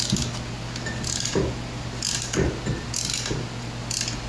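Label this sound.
caliper tool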